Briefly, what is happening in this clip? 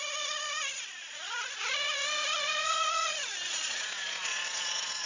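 Modified O.S. .28 two-stroke nitro glow engine in a Mugen 5T RC truggy, revving high and falling back over and over as the truck accelerates, slows and turns.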